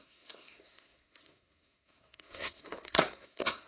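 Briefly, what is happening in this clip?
Close rustling, scraping and clicking, in two spells.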